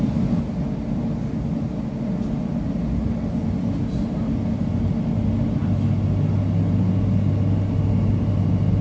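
Cabin sound of a Bombardier Class 345 electric train pulling out of a station: a low running rumble that grows gradually louder, with a steady low hum from the traction equipment coming in about five and a half seconds in.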